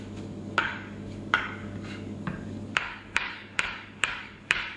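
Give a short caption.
A kitchen knife slicing cucumber and avocado into thin strips on a wooden cutting board.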